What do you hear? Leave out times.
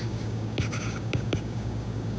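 Stylus writing on a tablet screen: short scratchy strokes with about six sharp taps of the pen tip.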